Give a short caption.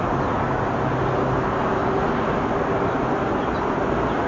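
Outdoor ambience: a steady low rush of background noise.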